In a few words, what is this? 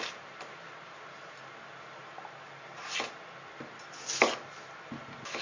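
tap water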